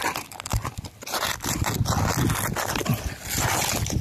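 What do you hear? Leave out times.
Hand digging and scraping through coarse sand and broken coral rubble: a run of irregular gritty scrapes and crunches.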